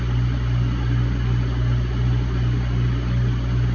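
Steady low hum with a faint hiss above it: background room tone.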